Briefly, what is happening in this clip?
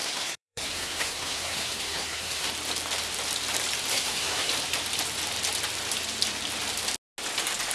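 Small hail pellets mixed with rain pattering on a concrete driveway: a dense steady hiss scattered with sharp ticks of pellets striking. It is broken by three brief silences.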